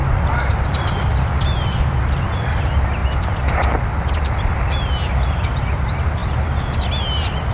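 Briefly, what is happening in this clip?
Shortwave radio hiss and static from a Tecsun PL-660 as it is tuned between frequencies, over a steady low rumble. Birds chirp repeatedly throughout, with short high chirps and quick falling whistles.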